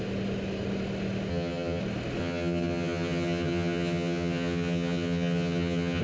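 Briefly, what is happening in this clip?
Piper Archer II's four-cylinder Lycoming engine and propeller, heard inside the cockpit while taxiing.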